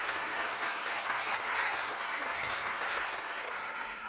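Crowd applause, a dense even clapping, loud and steady, fading out near the end.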